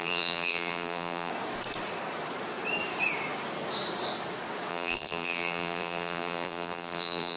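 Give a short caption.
Birds chirping in short, repeated calls over a steady outdoor hiss, with four sharp clicks standing out as the loudest sounds.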